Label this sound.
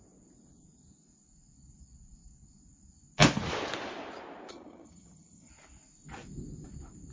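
shotgun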